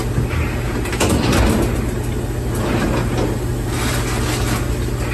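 Whirlpool over-the-range microwave running, a steady low hum while it cooks a potato. A brief knock about one and a half seconds in.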